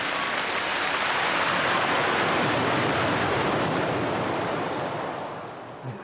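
Sea surf breaking and washing up over a pebble beach, a steady rush that swells in the middle and fades away near the end.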